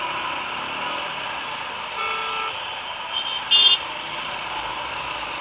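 Steady traffic and riding noise from a motorbike moving through city traffic, with a vehicle horn sounding briefly about one and a half seconds in and a short, louder, higher horn beep about three and a half seconds in.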